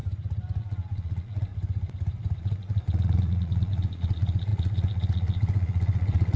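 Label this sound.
UTV engine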